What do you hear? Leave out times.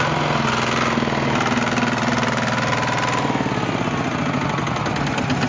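Single-cylinder Kubota diesel engine of a two-wheel walking tractor running steadily as it pulls a loaded trailer through mud, with a knocking diesel beat. The engine note shifts abruptly a few times.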